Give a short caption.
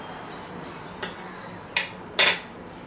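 Knife and fork clinking and scraping against a plate.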